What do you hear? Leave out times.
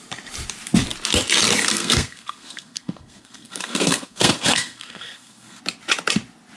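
Cardboard boxes being shifted and handled: irregular knocks and scrapes of cardboard.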